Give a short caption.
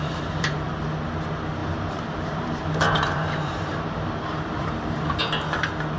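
Light metallic clicks, taps and scrapes as a blue-handled tool and a new grass flap control cable are worked through a gap in a Ferris Z3X mower's steel frame. The clicks are scattered.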